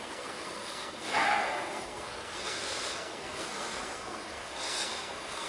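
Dry branches and brush rustling and scraping as someone pushes through a thicket on foot, with a loud snort of breath about a second in. Shorter bursts of rustling come near the middle and near the end.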